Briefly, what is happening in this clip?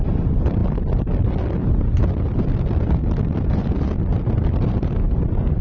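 Strong wind blowing across the camera microphone: a loud, continuous low rumble that rises and falls slightly in level.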